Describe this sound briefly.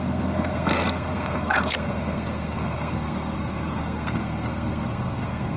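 Buran snowmobile's two-stroke engine ticking over quietly.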